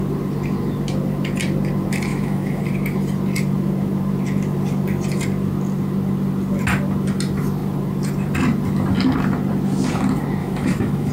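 Small clicks and taps of a plastic transforming robot figure's joints and panels being moved and snapped into place by hand, with a few louder snaps from about halfway through, over a steady low hum.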